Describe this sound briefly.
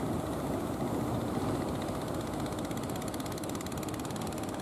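Engines of wooden fishing boats running as they push through the surf, over the steady rush of waves.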